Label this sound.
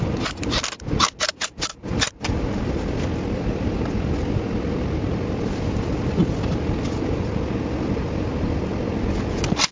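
cordless ratchet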